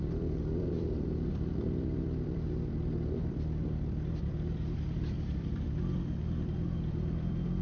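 Motorcycle engine running steadily while riding, with a low rumble underneath.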